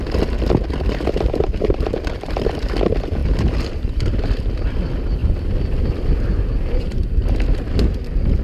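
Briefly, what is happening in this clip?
A mountain bike rolling fast down a rocky dirt trail: tyres crunching over dirt and stones, with a constant run of rattles and knocks as the bike hits bumps, under a low rumble of wind on the microphone.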